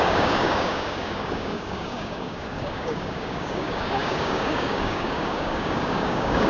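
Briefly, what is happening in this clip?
Sea waves breaking and washing up the beach in repeated swells, with wind buffeting the microphone.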